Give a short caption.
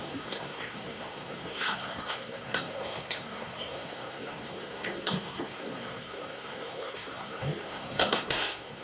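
Close-up eating sounds of raw shrimp and rice eaten by hand: chewing and wet mouth smacks, with irregular sharp clicks and small taps of fingers and food on the plates.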